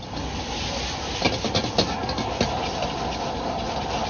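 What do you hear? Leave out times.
Metal spatula scraping and clanking against a steel wok as egg noodles are tossed and stir-fried, over a steady rush from the gas burner.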